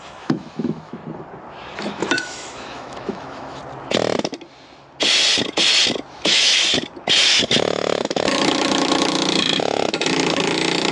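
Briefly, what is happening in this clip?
Pneumatic air hammer on a rusted, seized steering ball joint to break up the rust. It first runs in short bursts.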